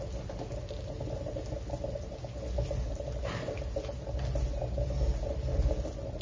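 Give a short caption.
Gram flour roasting in ghee in a steel pan, bubbling steadily while a spatula stirs and scrapes through it, with a few light clicks of the spatula against the pan over a low rumble.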